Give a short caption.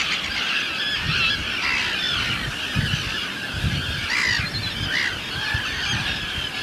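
A large flock of waterbirds calling all at once, a constant overlapping chatter of many voices. Irregular low rumbles of wind buffeting the microphone come and go.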